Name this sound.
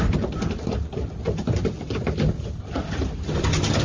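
pigeon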